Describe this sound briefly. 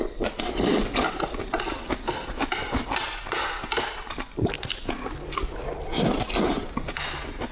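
Close, loud slurping and sucking of noodles and shredded vegetables in red, oily broth, in rapid irregular bursts with wet clicks, as chopsticks scrape across a steel tray.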